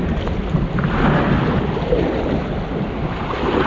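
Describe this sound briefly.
Wind buffeting the camera microphone over the rush of choppy river water around a moving kayak.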